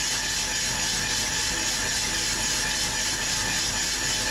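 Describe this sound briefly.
Aillio Bullet R1 V2 coffee roaster running mid-roast, well before first crack: the rotating drum and tumbling beans make a steady, fast rattle.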